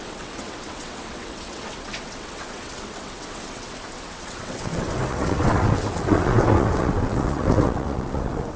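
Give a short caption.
Steady rain with a long roll of thunder.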